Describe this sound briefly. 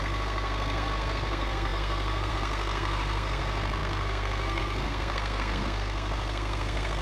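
Four-cylinder diesel tractor engine running steadily under load while pulling a plough.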